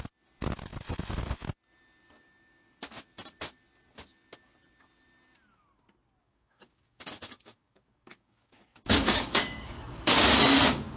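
Welding on a steel brake pedal bracket: short bursts of crackling weld noise with silent gaps and a few clicks between them, then louder, longer stretches of the same noise near the end.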